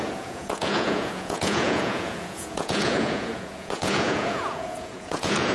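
The Sizzler, a multi-shot consumer fireworks cake, firing shot after shot, five sharp reports roughly a second apart. Each report is followed by a crackling, sizzling hiss that fades before the next.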